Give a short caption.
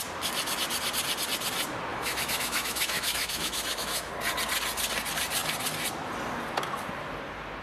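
Emery cloth rubbed in quick back-and-forth strokes over the metal outer CV joint and ABS tone ring of a Land Rover Discovery 3 front driveshaft, cleaning off dried grease before reassembly.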